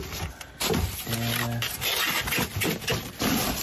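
Plastic bag and foam wrapping rustling and crinkling in irregular bursts as a boxed alloy wheel is unwrapped by hand.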